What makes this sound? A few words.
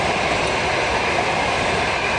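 passenger train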